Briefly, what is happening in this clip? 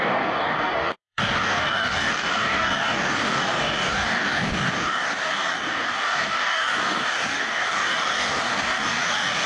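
Jet airliner engines running loudly as an aircraft lands or taxis.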